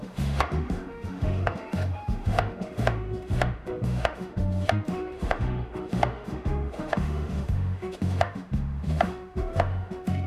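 Kitchen knife chopping a pear into chunks on a wooden cutting board: a series of sharp knocks of the blade through the fruit onto the board, one or two a second.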